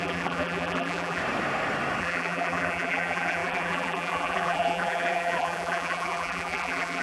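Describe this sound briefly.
Steam-hauled train moving past behind an LNER A4 Pacific locomotive: a steady, loud rushing noise of the train on the move, with no distinct exhaust beats.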